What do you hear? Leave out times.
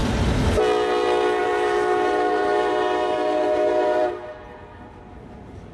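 Freight locomotive horn sounding three chord blasts.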